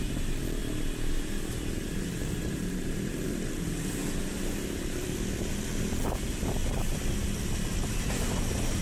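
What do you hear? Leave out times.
Motorcycle engine running on the move, its pitch rising and falling with the throttle, over steady wind and road noise.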